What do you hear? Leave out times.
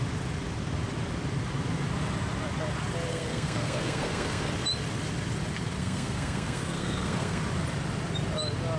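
Steady low rumble of slow, congested motorcycle and car traffic heard from among the motorbikes, engines running at low speed without a break.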